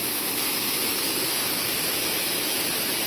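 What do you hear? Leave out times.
Waterfall rushing steadily: an even hiss of falling water that does not change.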